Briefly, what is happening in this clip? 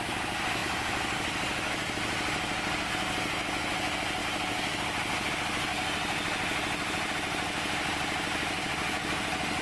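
Band sawmill's engine running steadily at idle, with no cut under way.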